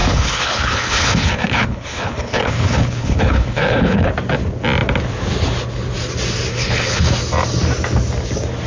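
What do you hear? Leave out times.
Scattered creaks, knocks and rustling from someone moving about on a wooden floor, over a low hum.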